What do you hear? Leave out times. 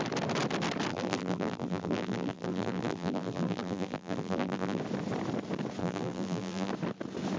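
Wind buffeting the microphone in an open 1932 roadster at highway speed, over the steady drone of its engine cruising at a constant pitch.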